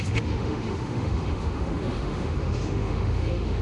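Wind rumbling on the phone's microphone at the beach, a steady, low, uneven rumble.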